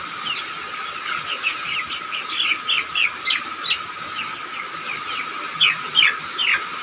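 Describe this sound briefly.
A four-week-old broiler chick peeping loudly in rapid short, falling cheeps while it is caught and held in a scale bowl. These are distress calls at being handled.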